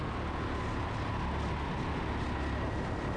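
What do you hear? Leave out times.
Steady wind noise on an onboard go-kart camera's microphone at racing speed, over the go-kart's engine running underneath with a faint whine that shifts in pitch.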